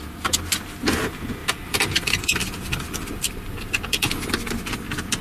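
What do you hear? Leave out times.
Scattered light clicks, taps and small scrapes of hands handling a 3D-printed plastic router jig and a rotary tool, with a small screwdriver turning the clamp screws; the tool's motor is not running.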